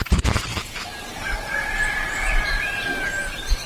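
A few light clicks, then a long, drawn-out bird call held for about two and a half seconds, with fainter short chirps above it.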